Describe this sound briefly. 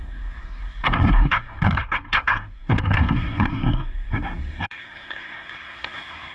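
Steady hum of an indoor ice rink, with a low rumble of the camera being handled.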